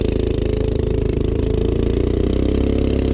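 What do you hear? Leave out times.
Small single-cylinder go-kart engine running steadily at an even speed.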